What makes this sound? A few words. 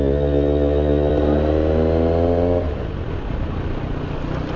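motorcycle engine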